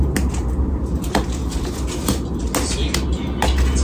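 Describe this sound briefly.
Piggy Paint nail polish bottle being shaken and handled, giving scattered light clicks and taps at uneven spacing.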